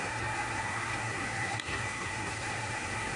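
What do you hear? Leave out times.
Salmon pin bone remover running steadily: an even mechanical hum with a few held higher tones over a hiss.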